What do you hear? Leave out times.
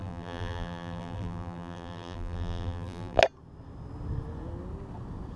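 Wind buffeting the camera microphone over choppy bay water.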